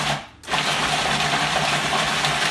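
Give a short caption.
Waring food processor motor blending raw pig liver, heart and kidneys.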